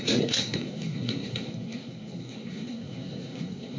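A few sharp clicks and taps in the first second, then quiet room tone with a steady low electrical hum.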